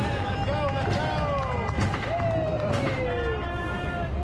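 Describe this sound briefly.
Several roller coaster riders whooping and shouting, with long falling "woo" calls, over a low steady rumble from the coaster train as it starts rolling out of the station.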